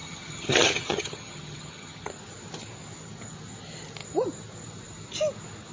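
A folding chair slammed down onto a body lying on grass: a sharp clattering hit about a second in, followed by a few lighter knocks.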